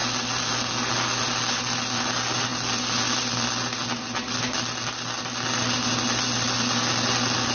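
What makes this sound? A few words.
welder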